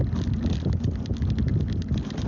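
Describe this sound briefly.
Mobility scooter travelling at about walking pace: a steady low rumble of motor and wheels, with wind on the phone's microphone.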